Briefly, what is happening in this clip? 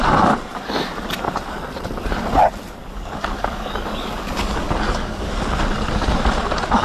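Canyon Spectral CF 7 full-suspension mountain bike rolling fast down a rocky dirt trail: knobby tyres crunching over gravel and the bike rattling over bumps, with wind rushing over the camera microphone.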